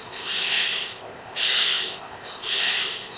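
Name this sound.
cordless screwdriver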